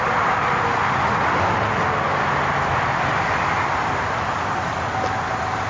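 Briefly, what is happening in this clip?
Steady rolling noise of a freight train's autorack cars passing by.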